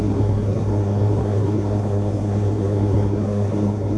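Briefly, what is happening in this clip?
V-22 Osprey tiltrotor's turboshaft engines and proprotors running, a steady loud drone with a strong constant low hum that does not change.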